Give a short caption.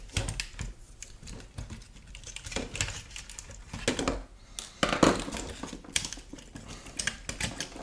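Irregular clicks, taps and short scrapes of the plastic housing and circuit boards of a Porsche 987 climate control unit as it is taken apart by hand.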